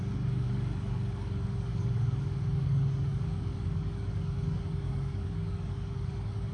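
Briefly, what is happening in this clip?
Low, steady mechanical rumble like a running engine.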